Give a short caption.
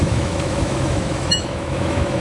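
A steady mechanical drone, with sharp metallic taps now and then from a ball-peen hammer striking a brake drum's hub and wheel bearing. The drone drops out briefly a few times.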